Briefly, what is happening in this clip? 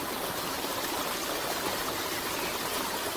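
Steady rushing and trickling of a flowing stream.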